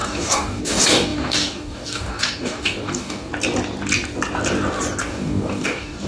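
Close-up wet eating sounds: chewing and lip-smacking, with fingers squishing pounded yam and fish in pepper soup, making a string of short, irregular wet clicks and smacks. The loudest smack comes about a second in.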